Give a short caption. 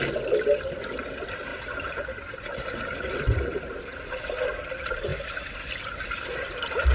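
Swimming-pool water heard underwater: a steady muffled rushing and bubbling as swimmers move through the water.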